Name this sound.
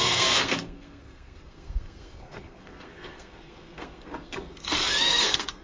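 cordless drill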